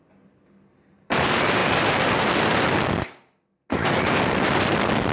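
Indian mixer grinder (mixie) grinding dry-roasted toor dal, black pepper and dried red chillies into powder, run in two bursts of about two seconds each with a short break between.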